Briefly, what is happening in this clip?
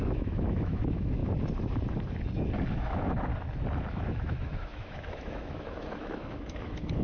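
Mountain bike riding fast down a dirt trail.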